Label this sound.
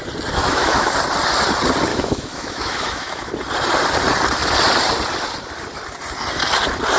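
skis on snow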